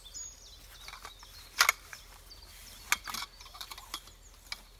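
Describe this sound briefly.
Small birds singing in woodland, with quick high chirps and trills coming and going.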